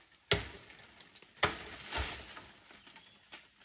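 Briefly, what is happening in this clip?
Several sharp knocks.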